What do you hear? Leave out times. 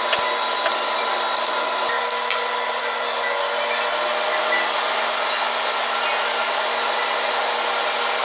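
Steady whirring of a fan or motor running in a commercial kitchen, with a couple of held tones in it and a few light clicks.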